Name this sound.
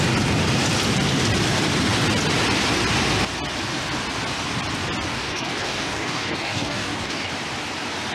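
thunderstorm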